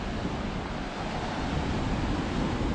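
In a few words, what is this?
ocean waves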